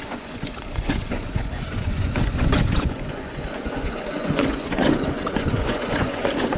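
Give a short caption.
Mountain bike ridden down a dry, rocky dirt trail: tyres crunching over dirt and stones, with the bike clattering and rattling over bumps.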